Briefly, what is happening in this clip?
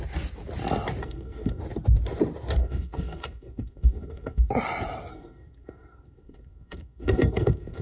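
Hands working a car's trunk trim: plastic push-pin clips popping out and the carpeted trunk side liner rustling as it is pulled back.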